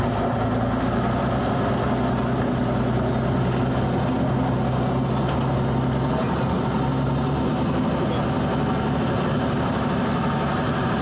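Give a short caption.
Tatra 813 8x8 trial truck's diesel engine working hard as the truck crawls over rough ground.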